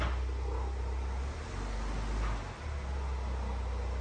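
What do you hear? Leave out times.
A car engine running, a steady low rumble with a few light clicks and knocks over it.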